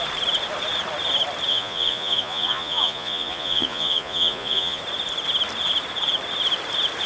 西貢廈門灣 - 灣畔蟲鳴
初秋，晴天。
熱鬧泳灘背後，一片臨海草地傳來蟋蟀鳴響。